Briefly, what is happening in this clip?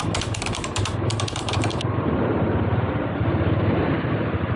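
Motorcycle engine idling with a steady low pulse, overlaid by two spells of fast, rattling clicks.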